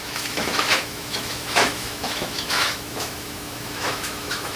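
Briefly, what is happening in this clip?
Irregular metallic clinks and clatter of hard objects being handled and set down, over a faint steady hum.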